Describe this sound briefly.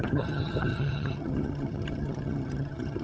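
Scuba diver breathing through a regulator, heard underwater through the camera housing.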